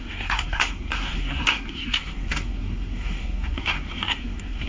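Thin clear plastic takeaway meal tray being handled, its lid crackling and clicking irregularly, over a low steady hum.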